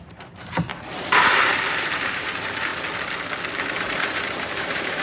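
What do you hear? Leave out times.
Knocks and crinkling of a cereal box and its inner bag being handled.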